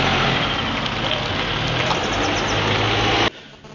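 Steady outdoor background noise: a low, engine-like rumble under a broad hiss. It cuts off abruptly about three and a half seconds in, leaving a much quieter room tone.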